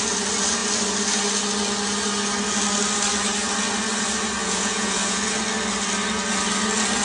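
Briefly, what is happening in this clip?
MIG/MAG welding arc on an automatic CNC ring-seam welding machine, running steadily as the torch welds the outer seam of a pipe flange, with a steady hum underneath.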